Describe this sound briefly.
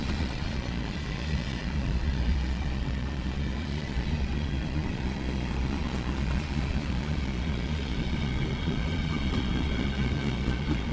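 Freight train of covered hopper cars rolling past, with a steady low rumble and clatter of wheels on rail.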